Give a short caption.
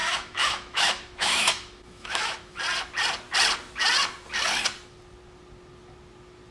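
Cordless drill with a small bit boring a shallow pilot hole into a wooden board for a caster-wheel screw.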